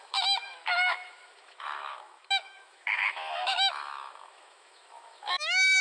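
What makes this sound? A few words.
tiger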